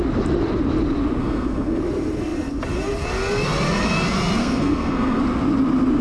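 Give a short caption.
Electric dirt bike under way, its converted motor and chain drive whining in a pitch that rises and falls with the throttle as it speeds up and slows, under heavy wind rumble on the microphone.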